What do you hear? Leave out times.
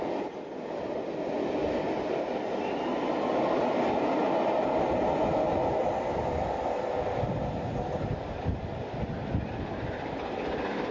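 Steam locomotive 60163 Tornado, a three-cylinder LNER Peppercorn A1 Pacific, running through a station at speed with a train of empty coaches.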